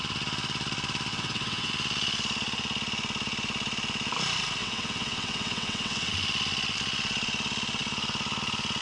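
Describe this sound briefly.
Motorcycle engine running steadily on a trail ride.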